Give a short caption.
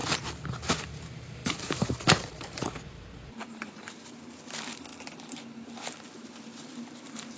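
Plastic packaging being handled and unwrapped by hand, crinkling with many sharp crackles.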